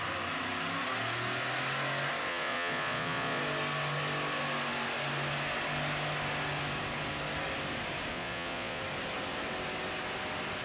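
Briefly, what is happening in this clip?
Multi-engine modified pulling tractors' engines running loud at the starting line, their pitch stepping up and down as the throttle is blipped.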